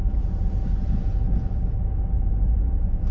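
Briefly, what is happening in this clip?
Heard from inside a car's cabin: the engine idles steadily in stationary traffic.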